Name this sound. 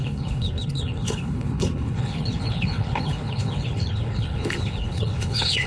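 cleaver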